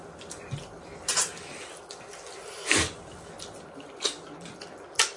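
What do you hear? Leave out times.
Close-up eating sounds: a person chewing food.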